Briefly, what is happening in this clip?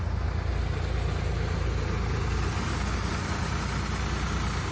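Farm tractor's diesel engine running steadily under load as it drives a mobile mud-brick machine.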